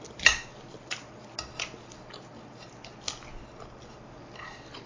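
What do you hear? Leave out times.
Close-up eating sounds: chewing and wet mouth smacks, with scattered light clicks of a fork against a plate.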